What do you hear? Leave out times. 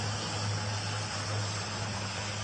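Single turboprop engine and propeller of a Cessna 208B Caravan running at high power on its takeoff roll.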